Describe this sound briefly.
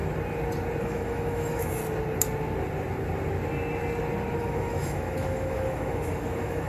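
Steady low background hum of the room with a faint steady tone running through it, and a few faint light clicks, typical of a figure being handled.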